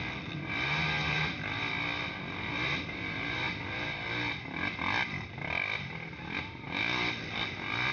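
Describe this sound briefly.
Racing quad (ATV) engines running and revving unevenly as the quads power through deep mud, the pitch rising and falling with the throttle.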